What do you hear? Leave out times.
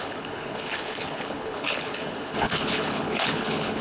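Liquid trickling and dripping into a crock pot full of chopped soup vegetables and beef, with a few light knocks.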